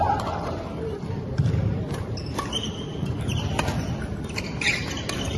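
Badminton rally: repeated sharp strikes of rackets on the shuttlecock, with sports shoes squeaking on the wooden court floor and footsteps thudding on it.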